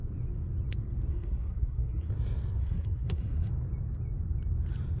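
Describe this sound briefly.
Wind buffeting the microphone as a steady low rumble, with a few sharp clicks.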